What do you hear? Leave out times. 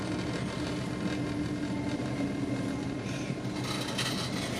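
Steady running hum and rumble inside a Hitachi-built LNER Azuma train as it slows into a station platform.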